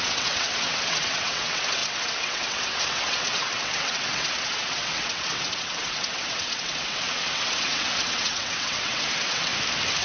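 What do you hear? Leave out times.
Steady heavy rain falling on the yard.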